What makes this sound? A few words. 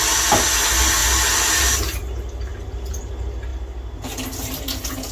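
water tap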